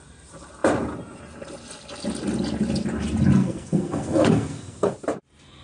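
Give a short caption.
Water sloshing and splashing in swells as laundry is washed.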